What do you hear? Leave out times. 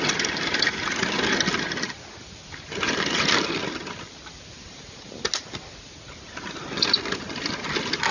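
A Lego tram's plastic wheels rolling along plastic Lego track as it is pushed by hand, a light rattle with small clicks.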